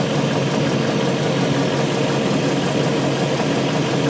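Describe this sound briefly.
BMW M62B44TU 4.4-litre V8 idling with a freshly fitted timing-chain tensioner. The only noise left is a ticking on the left side of the engine.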